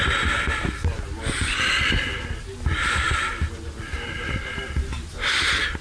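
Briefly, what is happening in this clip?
A person's breathing close to the microphone.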